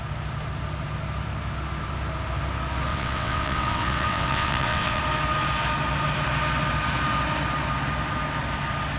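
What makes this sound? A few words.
engine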